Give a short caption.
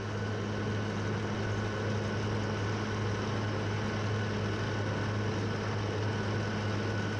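V8 diesel engine of a John Deere 8850 four-wheel-drive tractor running steadily under load while pulling a 50 ft harrow.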